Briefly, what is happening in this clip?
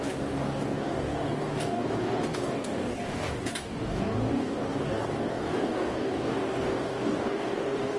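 Cummins M11 straight-six diesel of a Dennis Dragon double-decker bus, heard beside its radiator, running under load through its Voith DIWA automatic gearbox.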